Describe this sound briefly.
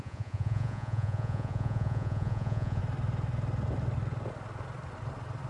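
Motorcycle engine running at steady speed with a low pulsing note.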